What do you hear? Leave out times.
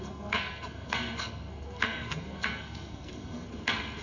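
A spatula knocking and scraping in a rectangular frying pan as chopped vegetables are stirred.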